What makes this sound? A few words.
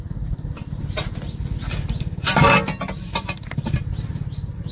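wok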